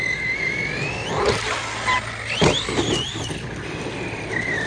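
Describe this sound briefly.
Brushless electric motor and drivetrain of a Rival MT8 1/8-scale RC monster truck on 6S, whining up and down in pitch as the throttle is worked. Three sharp knocks stand out.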